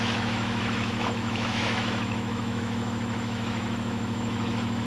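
A fishing boat's engine running steadily with a fast, even throb, under a light hiss of wind and sea.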